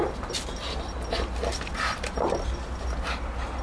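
Staffordshire bull terrier chewing and tearing at a plastic traffic cone: scattered crackles and knocks of the plastic, with a few brief dog vocal sounds.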